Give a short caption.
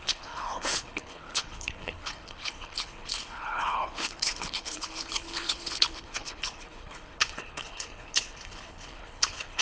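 A man chewing grilled ham and rice close to the microphone, with many sharp mouth smacks and clicks scattered through the chewing.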